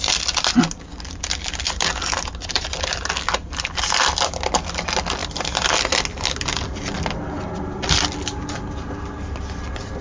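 Topps trading card pack wrapper being torn open and crinkled in the hands: a dense run of crackling tears and rustles for about seven seconds, then one last short crinkle a little after seven and a half seconds in.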